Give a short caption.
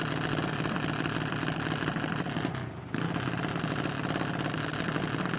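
Junior dragster's single-cylinder engine idling steadily.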